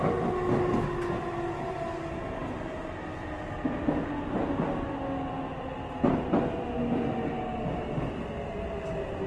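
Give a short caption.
Onboard sound of a Tokyu 3000 series train's Toshiba IGBT inverter and traction motors: several whining tones fall steadily in pitch as the train slows under regenerative braking.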